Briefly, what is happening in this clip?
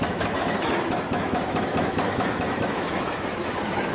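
Machinery running with a dense, rapid clatter of knocks and clanks.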